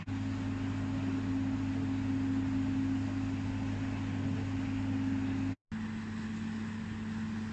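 Steady low mechanical hum over an even hiss, with no frog calls. It drops out for an instant twice at cuts, and its pitch shifts slightly after each.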